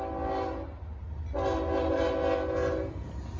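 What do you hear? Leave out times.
Diesel locomotive's multi-chime air horn sounding a chord in several blasts.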